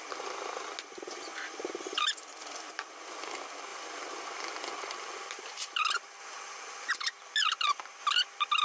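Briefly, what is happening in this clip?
Wire whisk scraping and squeaking against the bottom of a stainless steel saucepan as a sauce is whisked.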